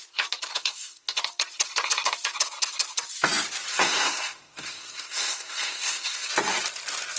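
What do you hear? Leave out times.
Beaten egg sizzling in a frying pan as a thin egg sheet cooks.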